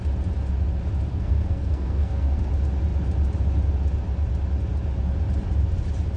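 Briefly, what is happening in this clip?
Detroit Diesel Series 50 EGR inline four-cylinder engine of a 2001 Orion V bus running steadily under way, heard from inside the cabin as a steady low rumble with road noise.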